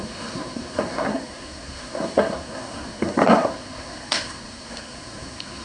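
Small sewing-machine accessories, plastic bobbins and a metal bobbin case among them, handled and set down on a wooden tabletop. It gives a few soft knocks and clicks; the loudest comes about three and a half seconds in, with a sharp click just after.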